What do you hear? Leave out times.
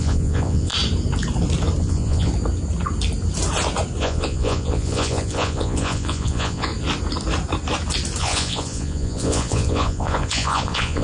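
Close-miked chewing and biting of mutton curry and rice, eaten by hand, with many small wet mouth clicks.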